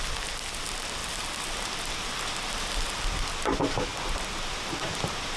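Beaten egg sizzling in hot melted butter in a non-stick pan as it sets into an omelette, a steady loud crackling hiss. A couple of short knocks come a little past halfway.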